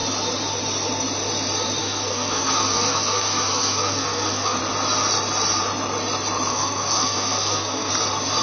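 Steady rushing hiss of air with a low hum underneath, dying away right at the end.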